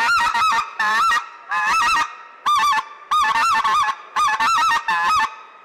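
Hand-held goose call blown in quick runs of short honks and clucks, each note rising and falling in pitch and many breaking into two, with brief pauses between the runs.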